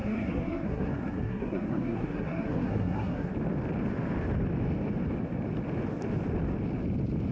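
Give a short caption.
Steady wind rush buffeting the microphone over the running noise of a moving vehicle, with a faint steady whine held throughout.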